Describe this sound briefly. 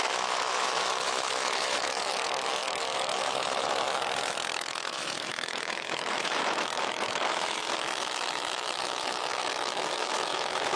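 Small minibike engines running hard at high revs, their pitch holding and shifting as the bikes race.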